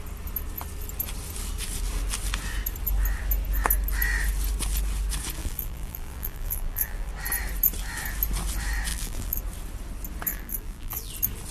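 Stone grinding roller worked back and forth over a stone slab, grinding cooked chana dal and jaggery into puran paste, with soft scraping and a few sharp stone knocks. A bird caws several times in short calls over it.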